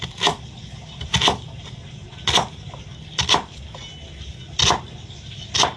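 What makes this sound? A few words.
cleaver chopping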